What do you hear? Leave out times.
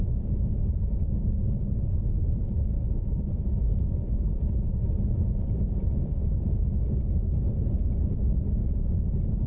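Cabin noise of a jet airliner on its takeoff roll and climb-out: a loud, steady low rumble of the engines at takeoff power and the wheels on the runway.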